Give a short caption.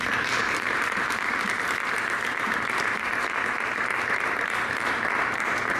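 A concert band's last held chord fades out faintly.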